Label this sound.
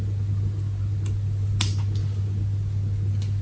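scissors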